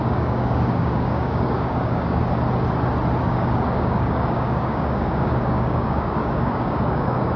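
Steady low outdoor rumble with a faint constant hum underneath; no distinct knocks or calls stand out.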